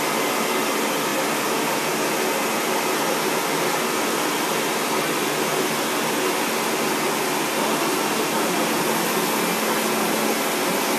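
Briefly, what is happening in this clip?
Foam-cutting machine running steadily.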